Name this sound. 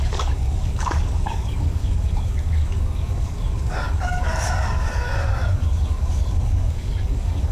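rooster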